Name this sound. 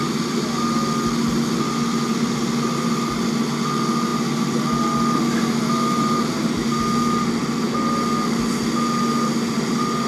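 reversing alarm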